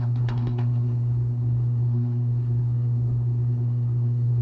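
Computer keyboard typing: a quick run of keystrokes in the first second, then stopping. A steady low hum runs underneath and is the loudest thing throughout.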